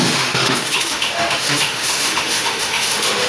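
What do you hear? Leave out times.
Indistinct murmuring of a seated audience in a small room, with scattered short taps and knocks.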